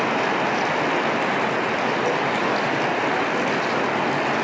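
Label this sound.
sea waves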